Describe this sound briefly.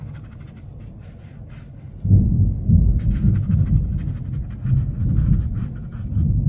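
Paintbrush rubbing and dabbing across wet watercolour paper in short scratchy strokes.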